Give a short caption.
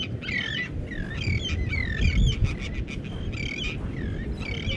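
A flock of birds chirping.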